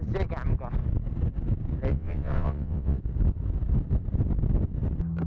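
Motorcycle ridden at road speed, its engine running under a heavy low rush of wind and road noise on the mounted microphone. About five seconds in, a steady low engine hum comes up clearly.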